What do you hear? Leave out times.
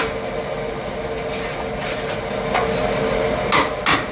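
Hammer tapping a chisel to chip old mortar off a concrete shower floor.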